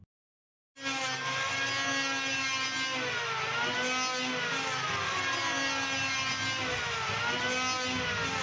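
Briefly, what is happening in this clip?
Electric wood planer running with a loud motor whine.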